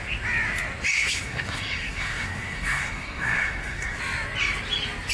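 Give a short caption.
African grey parrots calling: a continual run of short chirps, whistles and squawks, with sharp clicks scattered among them.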